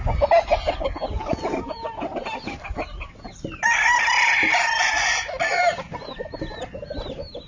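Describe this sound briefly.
Gamecock roosters crowing one after another.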